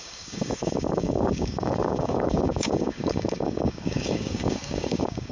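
Close rustling and scraping of handling noise against the camera microphone, with one sharp click about three seconds in.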